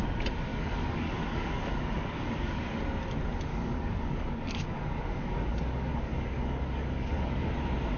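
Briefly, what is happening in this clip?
A car driving along a road: a steady low rumble of tyres and engine.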